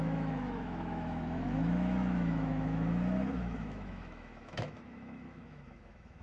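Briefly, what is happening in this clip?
Engine of an off-road trophy vehicle revving up and down over and over as it churns through deep mud ruts.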